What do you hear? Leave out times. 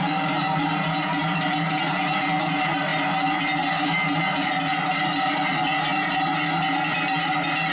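Many cowbells worn by a walking cattle herd clanging together in a continuous, loud, dense jangle.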